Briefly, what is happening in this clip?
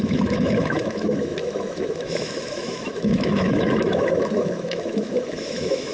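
Scuba diver breathing through a regulator underwater.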